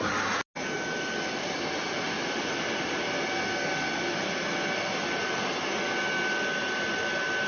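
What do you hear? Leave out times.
Cordless wet-dry floor cleaner with a twin-roller head running over a wet marble floor, drying it.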